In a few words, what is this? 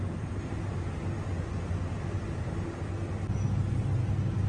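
bread oven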